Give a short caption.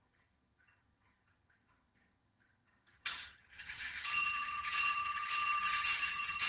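Bell of a wooden foliot clock with verge escapement striking the hour.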